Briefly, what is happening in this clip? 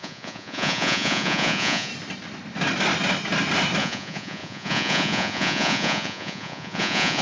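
Freight train rolling past.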